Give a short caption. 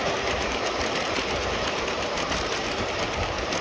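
G scale model coal hopper cars rolling past on outdoor track, their wheels clattering in a fast, steady rhythm.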